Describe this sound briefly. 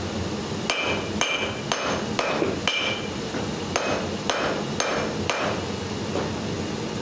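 Hammer striking metal in irregular blows, some leaving a short high metallic ring.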